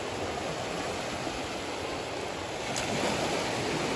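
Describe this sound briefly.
Small sea waves breaking and washing up a sandy shore in shallow surf: a steady rushing wash that swells and eases as each wave comes in.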